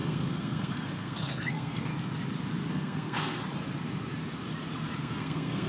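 Steady outdoor background hum, broken by two short sharp sounds, about one and three seconds in; the second comes as two young macaques scuffle on the ground.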